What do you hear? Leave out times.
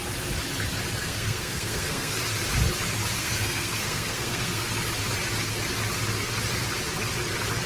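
Water being poured into a hot kazan of fried meat and onions for plov: a steady rush and hiss of water over a steady low hum.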